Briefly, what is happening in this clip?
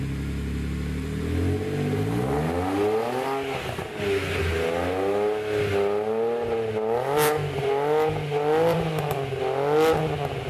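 BMW E92 335i's turbocharged 3.0-litre straight-six running through an Eisenmann Race exhaust: it idles steadily.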